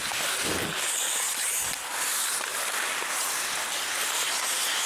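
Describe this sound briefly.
Ice hockey skate blades scraping and carving across the ice in a continuous rough hiss, broken by frequent sharp clicks of sticks and puck.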